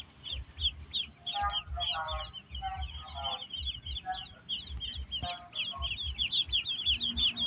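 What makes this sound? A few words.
duckling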